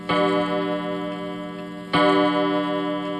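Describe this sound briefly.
Old pendulum wall clock's striking train sounding the hour on its gong, set off by hand through a thread on the strike lever.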